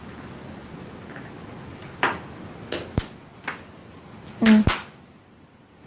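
About six sharp taps and slaps, bunched midway through: a child's hands patting large cardboard floor-puzzle pieces into place on a foam play mat.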